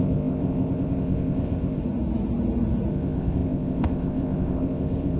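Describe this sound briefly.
Steady low rumble inside a jet airliner's cabin as it taxis at low speed toward the gate after landing, its engines running at idle.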